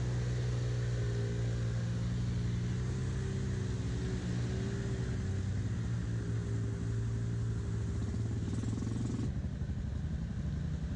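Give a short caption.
Off-road side-by-side and ATV engines running on a muddy trail.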